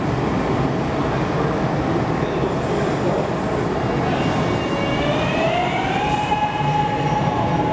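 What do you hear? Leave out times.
Adtranz M-4 subway train of SEPTA's Market-Frankford Line pulling out of an underground station: a steady rumble of wheels on rail.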